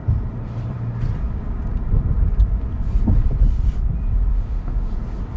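Rivian R1T electric pickup crawling over a rough dirt trail, heard from inside the cab: a low rumble of tyres and suspension over the ground, with a few faint knocks.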